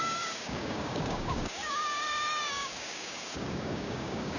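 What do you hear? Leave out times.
Film soundtrack of a storm at sea: steady heavy rain and wind noise.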